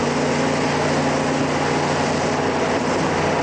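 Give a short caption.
Jet boat engine running at speed under a steady rush of water and wind on the microphone; the engine's hum shifts in pitch a few times.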